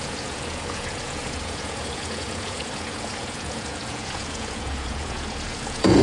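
Beef strips frying in a pan with a faint, steady sizzle. About six seconds in, a sudden loud clatter.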